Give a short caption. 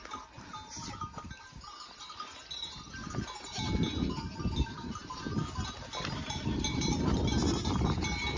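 Herd of goats moving through scrub.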